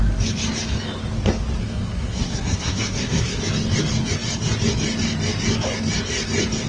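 Wax crayon rubbing on paper in quick back-and-forth strokes, about five a second, as pink is hatched on: a faint, even scratching.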